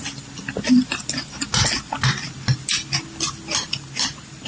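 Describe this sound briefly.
A person chewing and crunching a mouthful of spicy instant noodles with vegetables: many small, irregular wet clicks and crunches.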